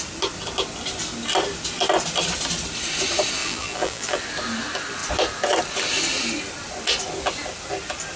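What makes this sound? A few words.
hand tools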